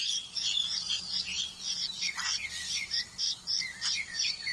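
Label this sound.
bird chicks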